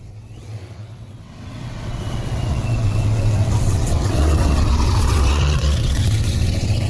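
Modified Dodge Charger pulling away and accelerating, its exhaust rumble getting much louder about two seconds in and staying loud.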